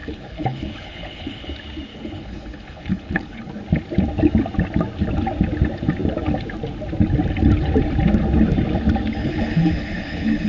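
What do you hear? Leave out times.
Underwater sound picked up by the camera: a low rumbling wash of water with scattered clicks and faint high-pitched tones.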